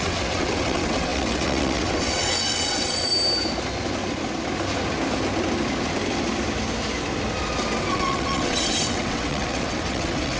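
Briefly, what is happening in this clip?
Freight train's EMD G22UB diesel locomotives sounding two horn blasts.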